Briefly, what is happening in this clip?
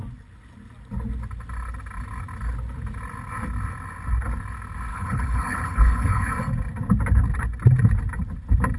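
Sailing yacht under way: wind gusting on the microphone and water rushing past the hull, with scattered knocks and clicks.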